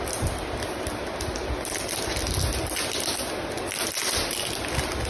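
Plastic shrink-wrap being peeled and crinkled off a phone box, crackling in short irregular bursts, loudest about three and a half seconds in, with soft handling knocks.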